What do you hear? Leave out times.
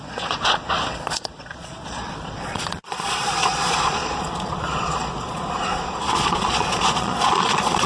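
Paper fast-food bag crinkling and rustling as loose fries are pulled out and eaten, with mouth and chewing sounds in bursts.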